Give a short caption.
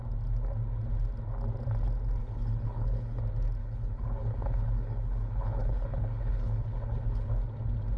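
Porsche 997's flat-six engine and tyre rumble on a wet road, heard from inside the cabin as a steady low drone at an even cruising pace, with a few light clicks scattered through it.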